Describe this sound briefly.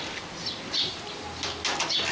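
A kitten's claws scrabbling and clicking on a metal security door and its mesh as it climbs: an irregular run of short scrapes and taps.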